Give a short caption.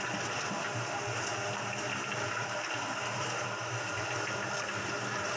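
Mini concrete mixer running steadily: its motor hums while stone aggregate and wet concrete churn and tumble in the turning drum, with many small clicks of stones against the steel.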